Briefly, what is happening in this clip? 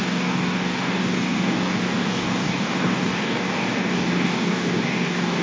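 Ford 7.3 L IDI V8 diesel in a 1989 Ford E-350 van, heard from inside the cab while cruising at a steady road speed of about 55–60 mph. It gives a steady low drone that holds one pitch, running smoothly.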